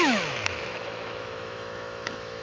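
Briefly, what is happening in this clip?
1/8-inch air micro die grinder with a diamond bit running at high speed, grinding old caulking out of screw heads: a steady high whine that eases off, runs up loud again.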